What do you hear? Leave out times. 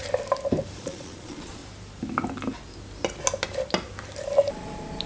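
A spoon tapping and scraping on a ceramic plate as chickpea stew is spooned onto it: faint, scattered clinks and scrapes.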